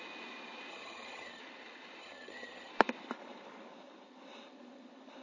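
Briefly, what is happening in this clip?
Steady rush of wind over a paraglider pilot's body-mounted camera in flight, broken by three sharp clicks.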